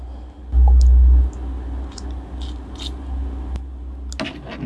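Grilled lobster tail being pulled apart by hand close to the microphone: soft squishy tearing of the meat and small crackles and clicks of the shell, with a denser run of crackles near the end. About a second in comes a deep low thud lasting over half a second.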